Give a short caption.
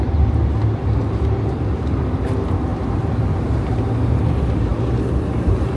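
Road traffic.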